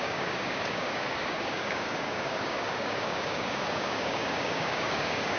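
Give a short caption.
Låtefossen twin waterfall.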